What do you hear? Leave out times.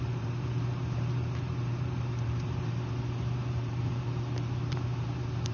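A steady low mechanical hum, like a motor or fan running.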